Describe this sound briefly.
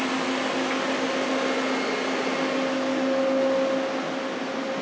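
Steady machinery hum holding one low, even tone with a fainter higher tone above it over a broad whir, with no starts or stops.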